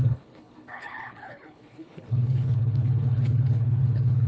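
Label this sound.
motor hum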